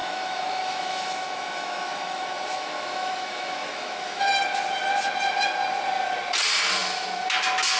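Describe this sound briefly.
Ribbon blender's 7.5 hp SEW-Eurodrive gearmotor running, a steady whine with overtones.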